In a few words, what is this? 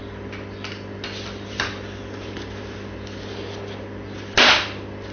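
plastic toys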